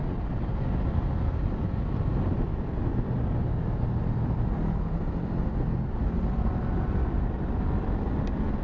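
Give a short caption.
Honda CBR500R's parallel-twin engine running on the move, its revs rising and falling several times, under heavy wind noise on the microphone.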